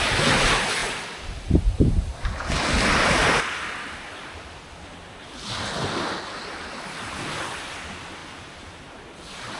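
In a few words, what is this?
sea waves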